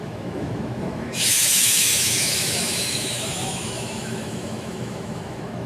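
Mexico City Metro train standing at the platform with a steady low rumble of its running equipment; about a second in, a sudden loud hiss of released compressed air that fades away over the next few seconds.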